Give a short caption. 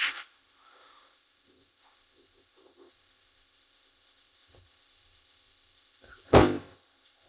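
Steady high-pitched chirring in the background.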